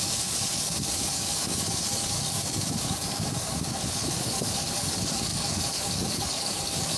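Sliced onions frying in hot oil in a nonstick pan: a steady hiss of sizzling, with a few soft knocks from a wooden spatula stirring them.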